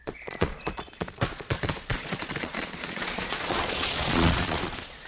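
A tree being felled: a quick run of sharp wooden cracks and snaps builds into a loud rushing crash about four seconds in, then dies away. A bird chirps briefly near the start and again near the end.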